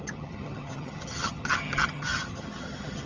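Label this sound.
spoon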